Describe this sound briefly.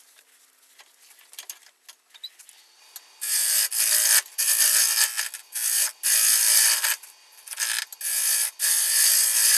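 Turning gouge cutting a spinning green spalted sugar maple bowl blank on a wood lathe.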